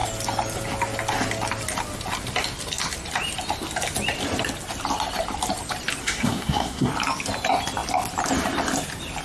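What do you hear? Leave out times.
A dog eating yogurt-coated strawberries and blueberries from a bowl, close up: wet smacking, lapping and chewing with many small clicks.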